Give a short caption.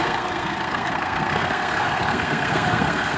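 Kubota M6040SU tractor's four-cylinder diesel engine running steadily under load, pulling a disc harrow through dry stubble.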